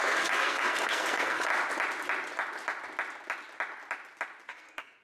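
Audience applauding, loudest at first and thinning out until only a few hands are clapping, about three claps a second, stopping about five seconds in.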